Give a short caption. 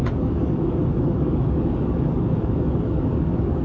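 Steady low roar inside the cabin of an Airbus A321neo in flight: the Pratt & Whitney PW1100G geared turbofan engines and the airflow over the fuselage, heard from a window seat by the wing.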